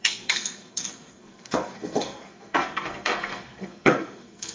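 Hard clacks and knocks of a monitor-arm desk-clamp base and its cable being handled and set down on a wooden tabletop, about nine separate taps spread irregularly.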